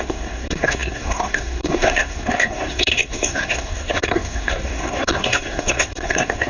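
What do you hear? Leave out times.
A person chewing mouthfuls of rice and curry eaten by hand, with irregular short wet mouth clicks, and fingers mixing rice on a plate in between.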